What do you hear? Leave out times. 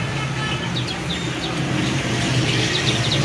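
A flock of Java sparrows chirping.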